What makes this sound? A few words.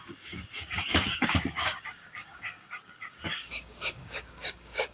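dog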